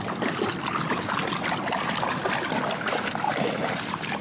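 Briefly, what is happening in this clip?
A dog swimming and wading in shallow pond water.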